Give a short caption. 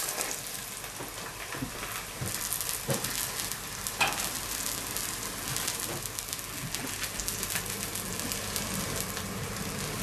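Oil sizzling steadily around a flatbread frying in a black iron pan, swelling louder a few times.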